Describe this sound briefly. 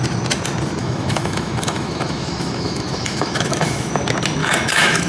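Small clicks and scrapes of a screwdriver working the terminal screws of a wall plug socket, with the wires and plastic socket plate being handled.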